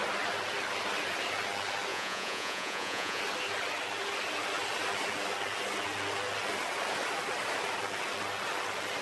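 A 40 kHz ultrasonic cleaning tank running with carburettor parts in cleaning fluid: a steady hiss from cavitation in the liquid, with a low steady hum underneath. The tank quickly gets unpleasant to listen to without ear defenders.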